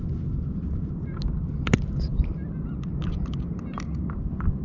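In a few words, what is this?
pliers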